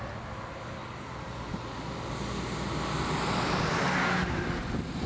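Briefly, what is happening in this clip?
Vintage military trucks and motorcycles in a convoy driving past in turn, engines running and tyres on the road. Each pass swells and fades.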